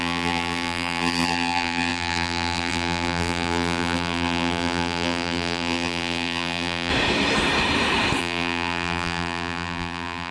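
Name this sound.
train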